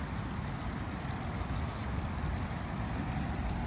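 Steady rushing of the Váh river's water over stones, with a deep rumble underneath.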